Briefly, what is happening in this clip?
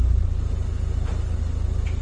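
Proton Wira's exhaust through an aftermarket twin-tip muffler, a steady low rumble that gets louder as the car backs in close.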